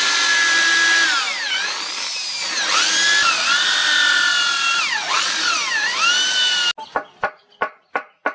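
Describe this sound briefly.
Electric drill boring into a hardwood block, its motor pitch dipping and recovering several times as the bit bites into the wood.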